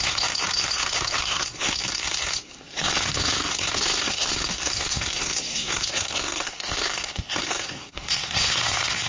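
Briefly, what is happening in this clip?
Airsoft guns firing on full auto.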